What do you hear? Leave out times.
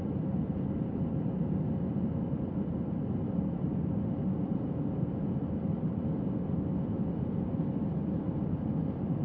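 Airbus A321 cabin noise during the climb after takeoff: steady engine and airflow noise heard from a window seat over the wing, with a steady hum near 500 Hz running through it.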